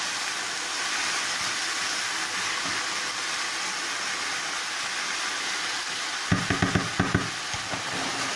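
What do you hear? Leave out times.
Grated carrot and zucchini frying in oil in a frying pan, with a steady sizzle and the scraping of a spatula stirring the vegetables.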